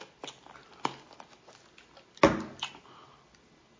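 Plastic drink bottle being handled: a few light clicks and crinkles as its screw cap is twisted, then a loud knock about two and a half seconds in as the bottle is set down on the table.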